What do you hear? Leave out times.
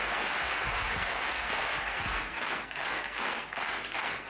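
Concert audience applauding.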